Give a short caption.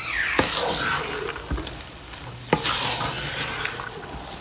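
Wooden spatula stirring and tossing fried rice in a large aluminium pot, with irregular scraping strokes and a few sharper knocks of the spatula against the pot.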